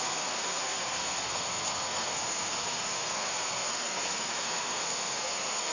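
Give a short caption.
Steady rain falling on dense leafy vegetation, an even unbroken hiss of water.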